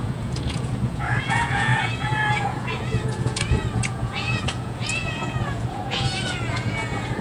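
A series of faint, short animal calls, each rising and falling in pitch, clustered about one and a half seconds in and again around three and a half to six and a half seconds in, over a low steady hum.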